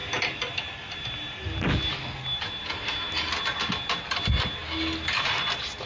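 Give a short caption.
Light metal hanging chain jangling and clinking as it is handled and hooked onto a metal light fixture.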